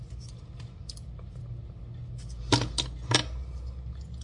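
Small pressed-board puzzle pieces clicking and tapping as they are handled, with two sharper clacks about two-thirds of the way through.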